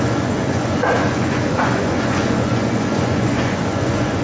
Mäetaguse Shop. Mäetaguse Estonia
sounds captured inside the local shop. recorded during the field work excursion for the Estonian National Museum.